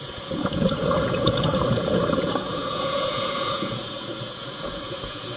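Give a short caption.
Scuba diver breathing through a regulator, heard underwater.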